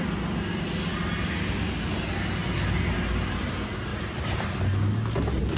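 A steady low mechanical hum, joined by a second, lower drone about five seconds in, with a sharp click just before the end.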